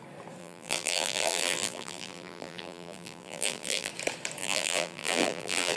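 Wrapping paper crinkling and tearing in several short bursts as a toddler's hands rip it off a present.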